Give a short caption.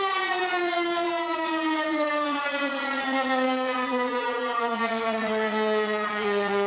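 E57 electromechanical civil-defence siren sounding in a siren test. Its pitch slides downward as the rotor winds down.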